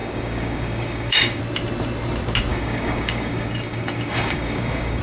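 A sharp metallic click about a second in, then a few fainter clicks and ticks: the hammer, hammer pin and tool being handled while the hammer is held lined up in an AR-15 lower receiver.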